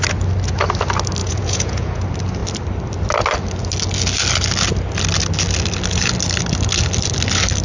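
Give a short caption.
Close-up handling of fishing tackle and a pair of scissors: scattered clicks and rustling.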